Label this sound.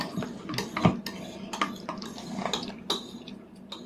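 spoon and plate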